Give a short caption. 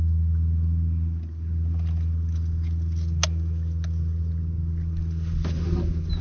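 A small motor on the boat running with a steady, low hum.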